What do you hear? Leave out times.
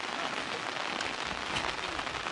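Steady rain falling, an even hiss that holds without let-up.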